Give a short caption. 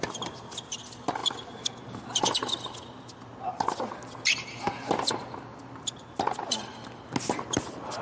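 Tennis rally on a hard court.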